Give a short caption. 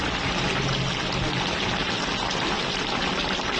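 Coconut-milk stew of milkfish simmering in a pan, the thick sauce bubbling with a steady crackle of tiny pops.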